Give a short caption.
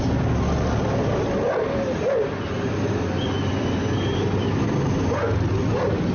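Truck and car engines running steadily in slow uphill traffic, with a dog barking several times over them.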